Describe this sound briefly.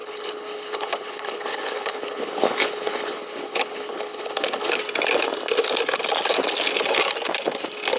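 Commodore 64C computer being reassembled by hand: irregular clicks, knocks, scrapes and rattles of its plastic case, metal shielding and keyboard being handled and screwed together, over a faint steady tone.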